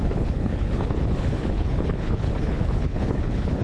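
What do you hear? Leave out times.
Wind rushing and buffeting over the microphone of a bike-mounted camera while riding.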